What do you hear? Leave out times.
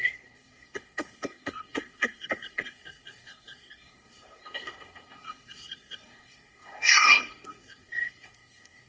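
Indian ringneck parrot vocalizing on the hand: short whistled chirps and rapid clicking.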